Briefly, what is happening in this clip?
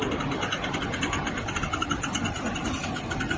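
Horizontal flow-wrap packing machine running.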